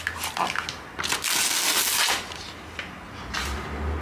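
Paper backing liner from adhesive sheets being peeled off and handled: light crackles at first, then about one and a half seconds in, a louder stretch of rustling and crumpling lasting about a second.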